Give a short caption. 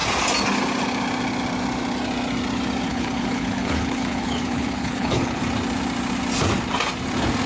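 Mack LR garbage truck running at the curb while its McNeilus automated side-loader arm works.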